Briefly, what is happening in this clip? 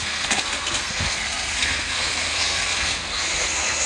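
Radio-controlled off-road buggies racing around a dirt track, their motors giving a faint, shifting whine over a steady hiss and a low rumble.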